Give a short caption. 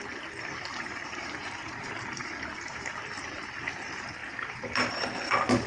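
A pan of rohu fish-head and moong dal curry simmering with a soft, steady bubbling.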